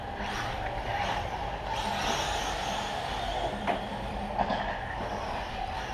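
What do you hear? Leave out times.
Radio-controlled short course trucks racing on a dirt track: a steady mix of small motors and tyres on dirt.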